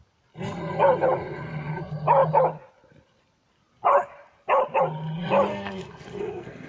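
A dog barking repeatedly at a mechanical bear dummy, in clusters of sharp barks with a short pause in the middle. A steady low hum runs beneath some of the barks.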